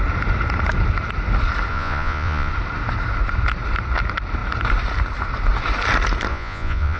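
Wind rumbling on the microphone and water rushing past the hull of a Hobie 16 catamaran sailing at about 20 mph, with scattered sharp ticks and a thin steady whistle.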